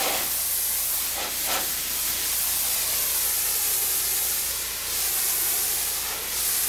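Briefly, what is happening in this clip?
High-pressure water jet from a pressure-washer wand hissing steadily as it blasts spray paint off a concrete sidewalk.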